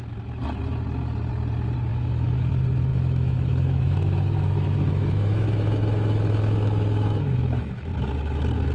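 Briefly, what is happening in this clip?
Diesel engines of a JCB 3DX backhoe loader and a Sonalika tractor running. The engine note repeatedly rises and drops back as the backhoe works.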